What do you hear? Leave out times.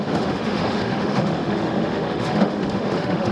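Steady tractor engine running with the clatter and rattle of a towed ride over a rough gravel road.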